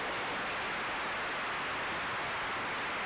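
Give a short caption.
Steady rushing noise of wind and airflow over the microphone, an even hiss with no distinct motor tone.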